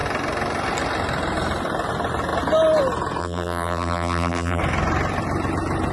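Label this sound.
tractor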